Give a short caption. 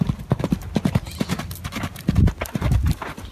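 Young horse galloping loose on a sand arena.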